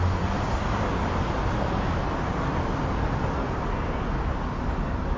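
Steady city street traffic noise with a constant low rumble.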